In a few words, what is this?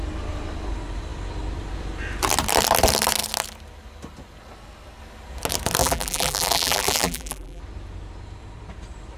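car tyre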